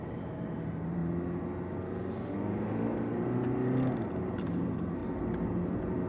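Alfa Romeo Giulia Veloce's 2.2-litre four-cylinder turbodiesel heard from inside the cabin, accelerating: its pitch and loudness rise for about four seconds, then the pitch drops as the automatic gearbox shifts up, and it runs on under power.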